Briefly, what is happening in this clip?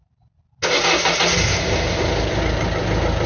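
Peugeot 1.6 HDi four-cylinder turbo-diesel started from cold.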